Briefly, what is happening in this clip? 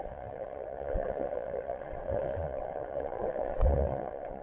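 Swimmers heard underwater in a pool: a steady muffled rush and churn of water.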